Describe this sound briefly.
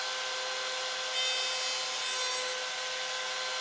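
Table-mounted router running at a steady high-pitched whine.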